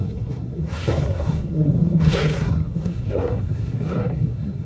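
Lion roaring: a run of about five deep roars, the later ones coming closer together.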